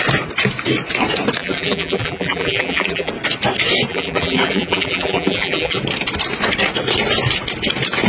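Eating sounds: chewing and lip smacks, with many small irregular clicks and rustles.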